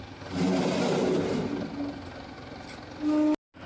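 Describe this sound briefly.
Forklift engine running while it carries a load.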